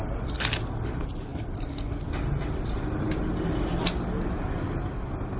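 A steady low rumble of background noise, with two brief sharp clicks, one about half a second in and one about three and a half seconds in.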